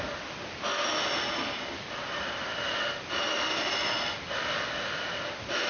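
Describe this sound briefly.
A rooster's soft, breathy calls.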